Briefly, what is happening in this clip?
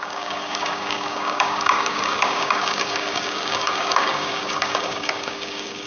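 Model railway diesel locomotive, a Powerline T-Class, running along the track: a faint steady electric-motor hum with a hiss of running gear, and irregular sharp clicks as the wheels pass over rail joints.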